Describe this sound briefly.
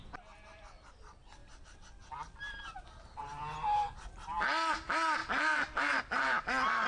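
Farm poultry calling loudly over and over.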